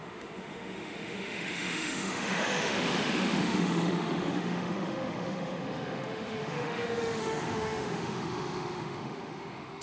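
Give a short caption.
A procession of tow trucks driving past one after another, the engine and tyre noise swelling and fading as each goes by, with pitches dropping as they pass.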